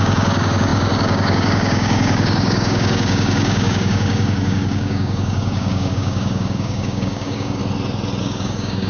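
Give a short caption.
Lawn mower engine running steadily with a low hum.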